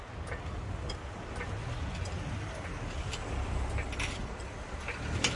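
Trolley jack being pumped by its long handle under a car, giving scattered metallic clicks and ticks over a steady low rumble.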